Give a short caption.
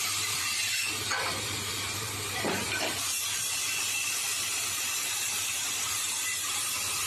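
Woodworking band saw running and cutting through a block of wood: a steady motor hum under a continuous hiss from the blade.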